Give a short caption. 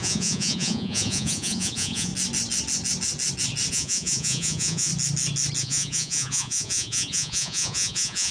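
Songbird chirping played as a training recording for contest birds.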